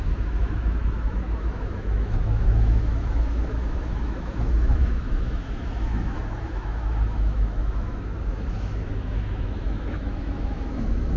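Steady low rumble of road traffic on the bridge, rising and falling as vehicles pass.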